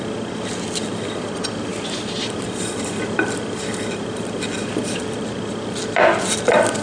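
A small knife trimming flesh off shark jaws on a plate, with faint scrapes and ticks. About six seconds in come two sharp clinks half a second apart, the blade knocking against the plate.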